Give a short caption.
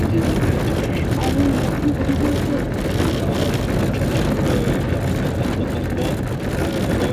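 Car driving on a rough gravel road, heard from inside the cabin: a steady engine drone mixed with rumble from the tyres on the loose surface.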